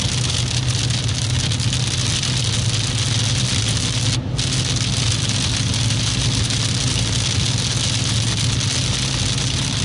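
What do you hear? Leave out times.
Steady in-car road noise of a car at motorway speed in rain: a low engine hum under a constant hiss of tyres on the wet road and rain and spray on the windscreen.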